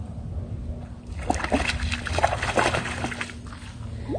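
A hooked trout splashing at the surface close to the bank as it is reeled in, in a cluster of quick irregular splashes from about one to three and a half seconds in.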